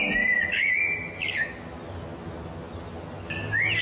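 A songbird singing a phrase of quick, slurred whistled notes for about the first second and a half, then a pause, then a second phrase starting near the end.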